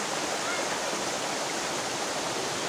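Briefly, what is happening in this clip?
Running water from a rocky stream and falls: a steady, even rush with no breaks.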